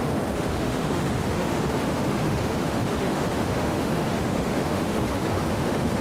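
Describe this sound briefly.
Loud, steady rush of wind on the microphone mixed with a racing vehicle's engine running at speed.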